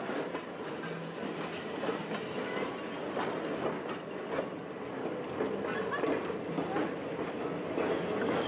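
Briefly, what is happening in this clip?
Passenger cars of a train rolling past close by, their steel wheels clattering on the rails over a steady rumble.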